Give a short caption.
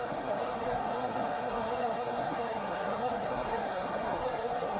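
Steady machine hum with one constant mid-pitched tone over an even hiss, unchanging throughout.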